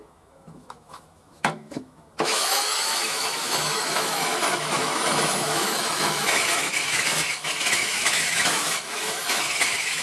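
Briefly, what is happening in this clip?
Electric drill boring holes into a steel plate table top: a few clicks.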